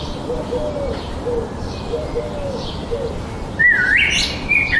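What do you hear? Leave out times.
Birdsong.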